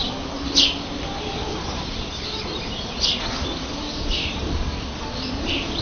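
Small birds chirping: short, high, falling chirps heard several times, the loudest about a second in, over a low outdoor rumble.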